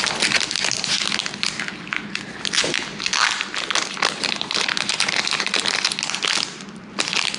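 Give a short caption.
Foil wrapper of a Pokémon Rebel Clash booster pack crinkling and crackling irregularly in the hands as it is torn open.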